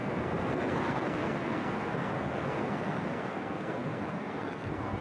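Rough monsoon sea surf washing and breaking along a rocky shore, a steady rushing noise that is a little louder about half a second in.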